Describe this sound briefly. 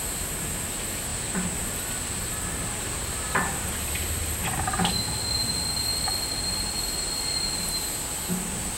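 Minmin cicadas (Hyalessa maculaticollis) singing.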